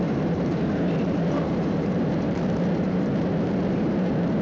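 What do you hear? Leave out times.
Jet engines at takeoff thrust with a steady, loud rumble from the runway, heard inside the cabin of a Boeing 767-200 during its takeoff roll.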